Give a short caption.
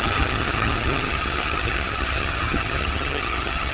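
Class V whitewater rapid rushing steadily around an inflatable raft, with uneven low thumps from splashing and buffeting against the camera.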